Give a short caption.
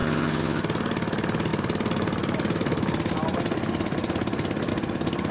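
Small engine of a bamboo train (norry) running steadily under way, a fast even chugging that drives the platform along the rails.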